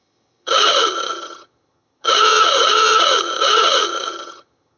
Sound effects > Vehicles
1930 Ford Model A horn, recorded on a Rode iXY at a vintage car display in New Zealand
antique, auto, horn, car, vintage